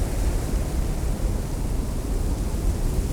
Tempelhofer Feld, Berlin - wind in birch tree, helicopter
wind in the birch tree, traffic hum, a helicopter.
(SD702, SL502 ORTF)